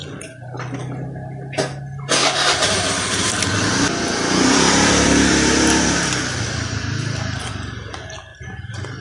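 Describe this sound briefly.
A motor vehicle engine running with a steady low hum.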